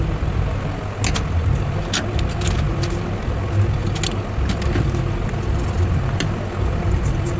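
Coloured pencils scratching on drawing paper, with a few sharp clicks of pencils against the table, over a steady low rumble.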